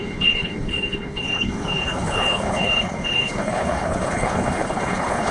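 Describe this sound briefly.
HySecurity SlideDriver 50VF slide-gate operator gives a quick run of about a dozen high warning beeps.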